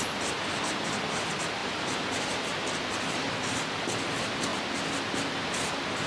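Marker pen writing on a whiteboard: faint, quick strokes, one after another.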